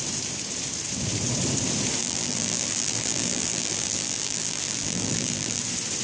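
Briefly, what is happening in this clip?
Thunderstorm: steady rain hissing, with several low rolls of thunder.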